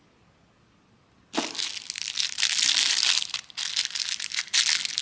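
Crinkling and scraping of hands handling packaging and screws against a cardboard box, starting abruptly about one and a half seconds in after a near-silent pause.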